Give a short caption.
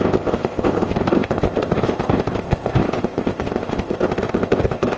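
Aerial firework shells bursting in a rapid, unbroken barrage: dense overlapping bangs and crackle with hardly a gap between them.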